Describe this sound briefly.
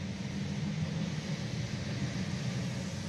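Union Railroad diesel locomotives running under power as they approach: a steady low engine drone with no horn or clear wheel noise.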